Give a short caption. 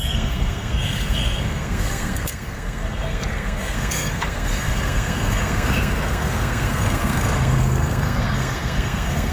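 Steady low rumble of road traffic.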